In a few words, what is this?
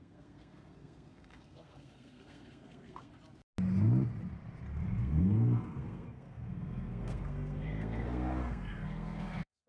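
car engine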